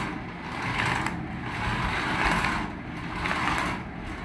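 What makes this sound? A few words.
RC car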